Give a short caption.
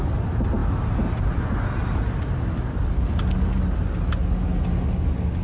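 Car driving slowly, heard from inside the cabin: a steady low rumble of engine and road noise.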